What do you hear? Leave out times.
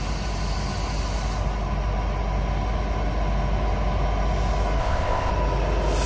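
Norfolk Southern freight trains on the move.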